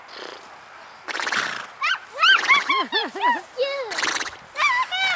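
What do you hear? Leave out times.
Indistinct voices in short rising-and-falling calls, with a few brief breathy noise bursts between them.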